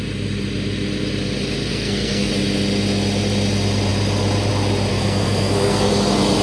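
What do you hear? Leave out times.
Zero-turn riding mower's engine running steadily with the blades engaged while mowing grass.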